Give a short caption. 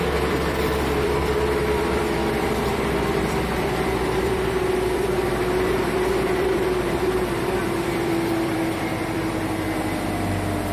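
Renault R312 city bus's diesel engine heard from inside the cabin.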